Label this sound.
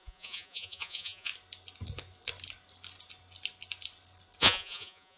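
snack wrapper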